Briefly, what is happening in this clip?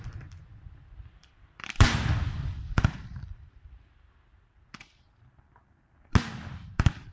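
Aerial firework shells by Chiarappa Fireworks bursting overhead: about a dozen sharp bangs, several in close pairs, each trailing into a rumbling echo.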